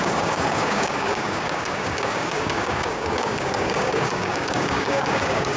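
Live-steam model of a DB class 64 tank locomotive running on the layout: a steady hiss with a quick, irregular patter of sharp clicks.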